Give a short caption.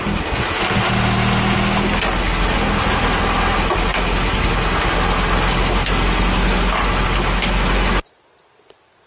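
Land Rover Series 3 engine running on a static test through a freshly fitted reconditioned gearbox and transfer box, propshafts off, while the gears are worked in and out. The engine note shifts several times as gears are engaged. Selection is very tight, as the new synchronisers and heavy detent springs have not yet freed up.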